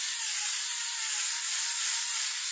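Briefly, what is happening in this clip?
Handheld power sander with a spinning sanding disc working across a mulberry-wood slab.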